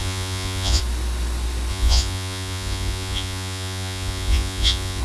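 Five faint, sparse clicks spread over a few seconds, over a steady low hum.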